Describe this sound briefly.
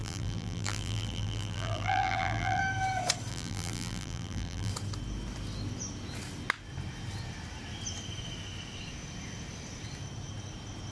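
Birds calling.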